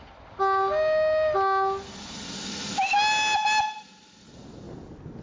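Two-tone British diesel locomotive horn sounded in a loud low-high-low pattern about half a second in, followed a second later by a single higher, shorter horn note.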